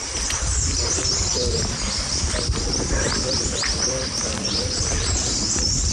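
Many small birds chirping at once, a dense chatter of quick, high, down-slurred notes, over a low rumble, with one sharp thump a little under three seconds in.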